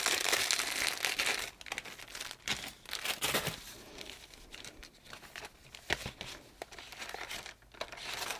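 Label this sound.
plastic bag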